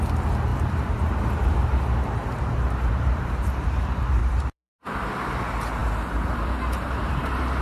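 Steady rumble of road traffic with a heavy low drone, cutting out completely for about half a second around four and a half seconds in, then resuming.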